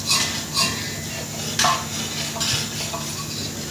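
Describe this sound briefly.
Scattered light clinks and knocks of metal utensils over a steady low machine hum.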